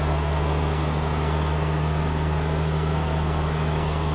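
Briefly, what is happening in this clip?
Steady mechanical hum.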